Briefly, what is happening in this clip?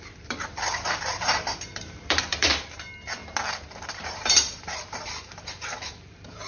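Steel slotted spatula stirring and scraping a thick, sticky green-gram and sugar filling around a metal kadai as it cooks down and thickens, with irregular metal-on-metal scrapes and clanks.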